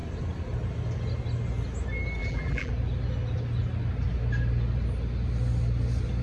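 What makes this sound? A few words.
road traffic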